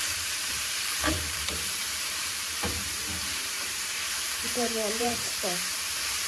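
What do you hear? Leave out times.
Shredded cabbage and carrot sizzling in a frying pan.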